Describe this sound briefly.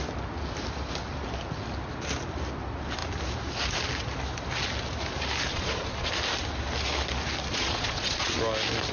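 Footsteps crunching through dry fallen leaves on a forest floor, in irregular sharp steps.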